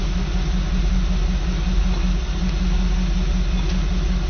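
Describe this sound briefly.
1955 Chevy pickup's engine idling with a steady, low rumble.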